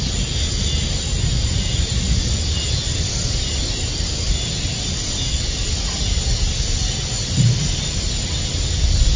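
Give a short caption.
Steady chorus of summer-night insects, crickets among them, with a steady low rumble underneath.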